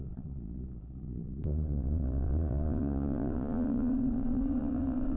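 Yamaha R15 V4's single-cylinder engine ticking over, then, after a sharp click about one and a half seconds in, rising in pitch as the bike pulls away and accelerates, holding steady and climbing again near the end.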